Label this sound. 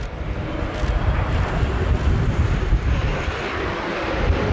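jet aircraft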